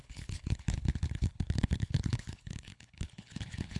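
A mandala colouring book handled and riffled right at the microphone: a fast run of rustles, flaps and taps, loudest in the middle.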